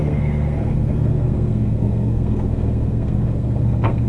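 Triumph TR7 V8's V8 engine idling steadily with a low rumble, heard from inside the cabin while the car creeps forward.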